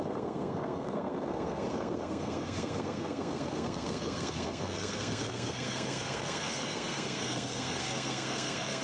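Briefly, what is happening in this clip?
Turbocharged International Harvester tractor engine pulling a sled under full load.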